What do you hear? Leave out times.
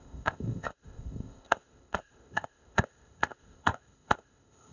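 A wooden baton strikes the spine of a Schrade Old Timer 169OT fixed-blade knife, driving the blade into a log to cut a V-notch.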